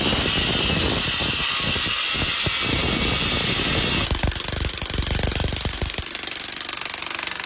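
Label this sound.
jackhammer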